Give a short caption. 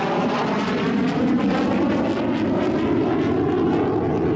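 Lockheed Martin F-35 Lightning II fighter flying past, its single Pratt & Whitney F135 turbofan making loud, steady jet noise.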